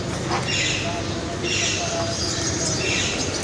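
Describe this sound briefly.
Birds chirping several times over faint street ambience, with light rustling and tearing of leafy fodder as a sheep and a goat feed from a bundle.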